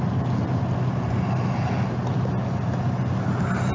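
A steady low engine hum.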